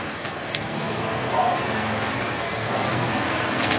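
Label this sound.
traffic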